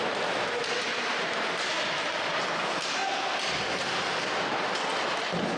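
Ice hockey play sounds: a steady wash of skates on the ice and crowd noise, with several sharp knocks from sticks, the puck and players hitting the boards.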